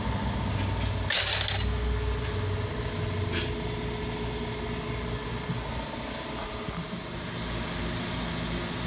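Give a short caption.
Steady low mechanical hum with scattered clicks and knocks of hand work.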